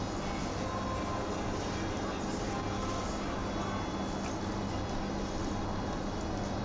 FGC Catalunya Station
Train station; short distance service. Lunchtime on a Saturday.
Barcelona, 22 January, 14:30